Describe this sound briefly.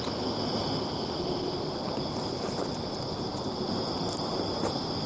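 Steady high-pitched insect chorus, with a few short crunches of footsteps on dry forest leaf litter.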